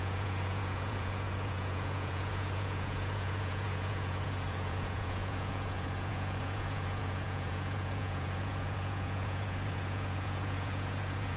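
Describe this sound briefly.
Ursus 1201 tractor's six-cylinder diesel engine running steadily at an even speed, with a strong low hum.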